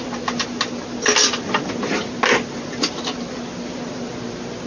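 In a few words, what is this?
objects on counter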